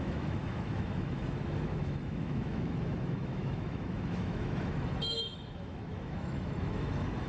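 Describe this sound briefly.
Steady, loud street traffic noise from the road just outside.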